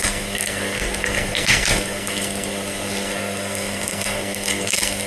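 Scattered small clicks and taps of a knife blade working along a raw herring's backbone and touching a plastic cutting board, a few sharper ones about two seconds in and near the end, over a steady low hum.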